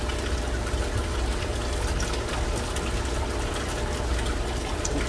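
Steady trickle and splash of water falling from a vertical aquaponics grow tower into the fish tank.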